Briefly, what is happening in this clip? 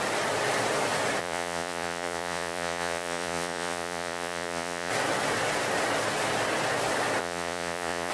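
Heavy rain pouring down steadily, a dense even hiss that does not let up.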